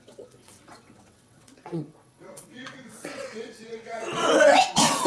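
A man coughing and hacking on a mouthful of dry ground cinnamon. A few small throat sounds lead into a harsh coughing fit that builds from about halfway and is loudest near the end.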